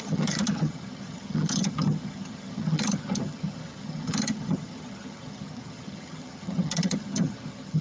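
Socket ratchet clicking in short bursts, about eight strokes with pauses between, while the new generator fuel filter is snugged up by hand.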